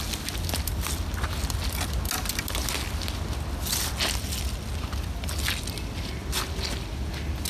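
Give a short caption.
Footsteps crunching through dry fallen leaves and twigs: irregular crackles and snaps.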